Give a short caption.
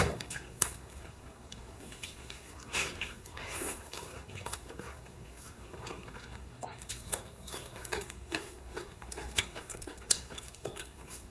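Close-miked eating: a person chewing and biting into braised chicken, with many small irregular sharp clicks and smacks of the mouth.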